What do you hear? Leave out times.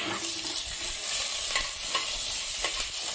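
Whole spices, coriander seeds and peppercorns among them, sizzling as they fry in hot oil in a stainless steel pressure cooker, with a steady hiss. A steel spoon stirs them, scraping and clicking against the pan several times.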